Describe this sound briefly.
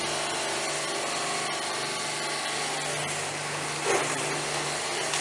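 Electric coconut-husk peeling machine running steadily with a low hum, its rollers tearing husk off the coconuts being fed in, with occasional sharp cracks as the fibre is ripped away.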